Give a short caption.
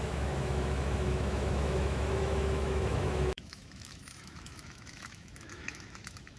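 Bobcat T650 compact track loader's diesel engine working under load as it pushes wet dirt with its bucket.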